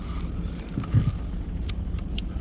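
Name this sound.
fishing tackle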